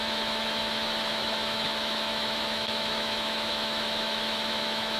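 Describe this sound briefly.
A steady background hum and hiss with a few fixed tones, unchanging throughout.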